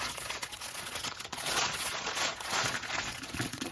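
Clear plastic bag crinkling as hands open it and pull out the hard plastic kit pieces, with continuous crackling throughout.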